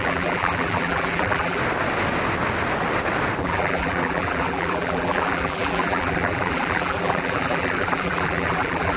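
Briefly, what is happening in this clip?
Steady, loud rushing of airflow over an onboard camera carried by a flying RC plane, an even noise with no distinct events or changes.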